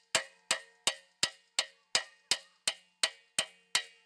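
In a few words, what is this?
hammering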